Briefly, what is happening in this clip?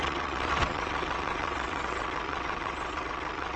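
A tractor engine idling steadily, with a fast, even low chug under a hiss.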